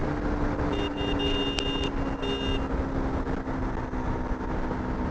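KTM RC 200's single-cylinder engine running at highway speed under heavy wind noise. Its note slowly drops as the rider eases off to slow down. A high steady tone sounds for about two seconds, starting about half a second in.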